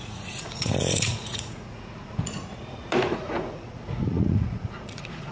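A power cord and plastic plug being handled on a tile floor: rustling scrapes and a few sharp clicks, the sharpest near the end.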